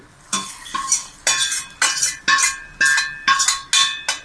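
Stainless steel ladle scraping and knocking against a small steel frying pan as ghee-fried cashews and raisins are scraped out of it: about nine ringing metallic clinks, the loudest near the end.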